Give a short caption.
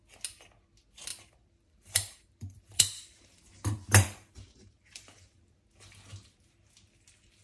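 Knife and hands working a fish on a cutting board: scattered taps, knocks and clicks.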